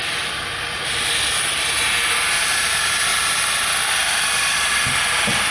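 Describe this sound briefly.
Belt grinder with a new abrasive belt grinding a steel blade, a steady loud grinding hiss over the running motor.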